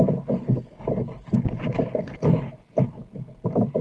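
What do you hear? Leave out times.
Double-bladed paddle strokes on a sit-on-top kayak: the blades dip and pull through the water in a steady rhythm, with splashing and water slapping along the hull.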